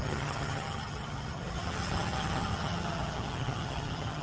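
Bus engine running as the bus pulls away, its low rumble growing louder about one and a half seconds in.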